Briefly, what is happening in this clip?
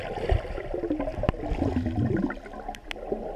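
Muffled water sloshing and gurgling heard through a GoPro's waterproof housing underwater.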